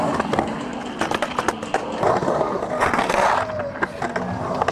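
Skateboard wheels rolling and carving on a concrete bowl, with sharp clacks from the board and trucks, and a louder scrape about three seconds in as the trucks grind the pool coping.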